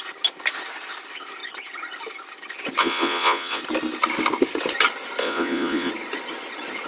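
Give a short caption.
Kitchen prep handling: light clicks, knocks and scraping of a metal grater and knife against a wooden cutting board.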